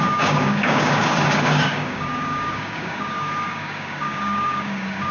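Diesel machinery working as a load is tipped into a steel dump truck bed: a loud rushing, rattling noise over the first two seconds. Then a backup alarm beeps steadily, about once a second, over the engine running.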